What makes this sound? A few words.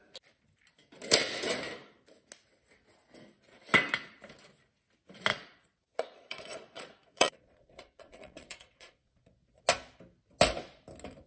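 objects handled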